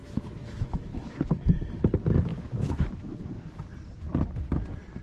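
Livewell pump-out pumps on a bass boat running after being switched on to empty both livewells into the lake, with irregular knocks and thumps over them.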